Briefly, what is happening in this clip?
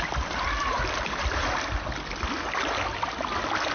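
Pool water sloshing and splashing as a person swims slowly through it.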